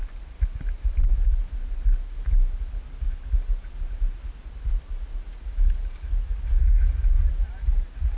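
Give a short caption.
Gusty low rumble of wind on the camera microphone, with a few sharp clicks.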